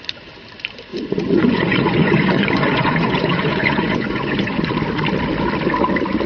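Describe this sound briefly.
Scuba diver breathing through a regulator underwater.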